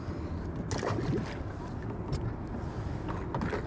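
Steady wind and water noise around a kayak, with a few short knocks and splashes about a second in and again near the end as a fish is let go over the side.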